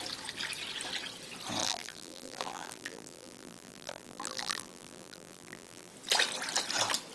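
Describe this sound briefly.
Water pouring from a plastic pitcher into a plastic tub, a faint trickle and splash, with a few brief louder bursts.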